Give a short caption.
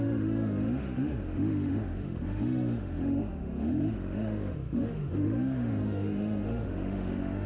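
Dirt bike engine being ridden, its pitch rising and falling constantly as the throttle is opened and closed.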